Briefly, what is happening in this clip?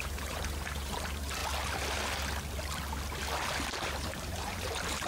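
Small, gentle waves lapping onto a sandy beach from a calm, glassy sea.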